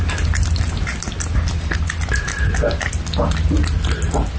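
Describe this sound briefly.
Two kittens eating wet food: faint, irregular chewing and licking clicks over a low steady hum.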